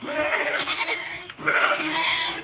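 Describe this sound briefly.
A goat bleating loudly over and over: about five long calls, one after another, with short gaps between them.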